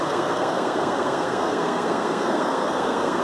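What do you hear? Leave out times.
Shallow rocky stream rushing over and between boulders in small rapids: a steady, unbroken rush of water.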